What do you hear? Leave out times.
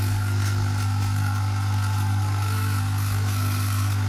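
Lavazza A Modo Mio capsule espresso machine's pump running with a loud, steady buzzing hum while a stream of water pours from the dispenser. This is a test cycle after cleaning the limescale-clogged pressure valve.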